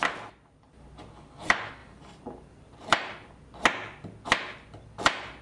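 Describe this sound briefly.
Chef's knife chopping carrot into thin strips on a wooden cutting board: a run of sharp knocks as the blade meets the board.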